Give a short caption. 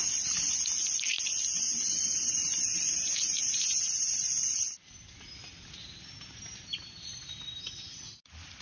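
Steady high-pitched insect chorus over scattered clicks, snaps and rustles in leaf litter and undergrowth.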